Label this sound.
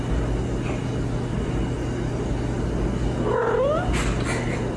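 cat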